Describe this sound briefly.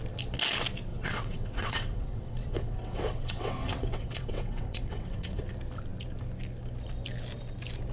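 Close-miked eating: chewing and mouth sounds of a mouthful of rice and curry.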